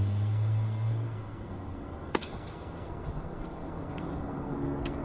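Car engine running with a steady low hum that fades away about one and a half seconds in, as the car drives off. A single sharp click comes a little over two seconds in.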